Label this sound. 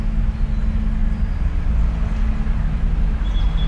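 road traffic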